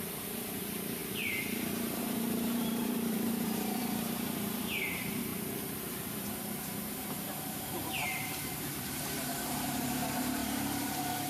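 A bird repeating a short, downward-sliding call three times, a few seconds apart, over a low steady hum.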